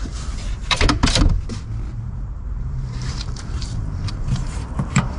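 Sharp clicks and knocks from handling around a car's open trunk, loudest about half a second in, followed by a low steady hum lasting a couple of seconds and a few lighter clicks.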